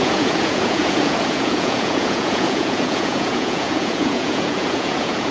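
Water of a small waterfall rushing steadily over rocks in shallow cascades, an even, unbroken rush.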